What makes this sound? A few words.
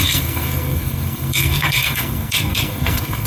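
screwdriver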